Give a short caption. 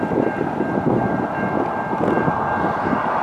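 Wind buffeting the microphone.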